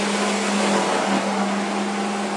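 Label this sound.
power tool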